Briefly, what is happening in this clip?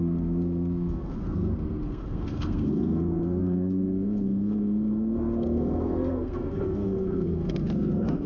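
Chevrolet Camaro V6, heard from inside the cabin, pulled hard and lifted in turn through an autocross run, its engine pitch climbing and dropping several times; the car runs loud.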